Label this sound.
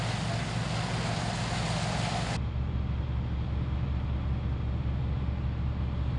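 fire engine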